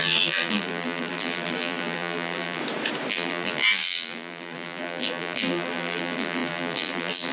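Hand tools clicking and clinking against the metal parts of a Tillotson 212 small engine as its fasteners are worked loose, in scattered single clicks with a louder clank about three and a half seconds in.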